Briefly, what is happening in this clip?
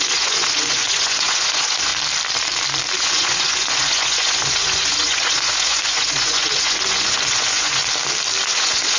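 Chicken drumsticks frying in a stainless-steel pan: a steady sizzle full of fine crackles.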